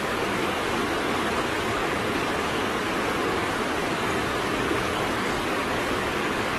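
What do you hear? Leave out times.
Azusa River, a clear mountain river, flowing steadily over a gravel bed, giving an even rushing of water with no changes.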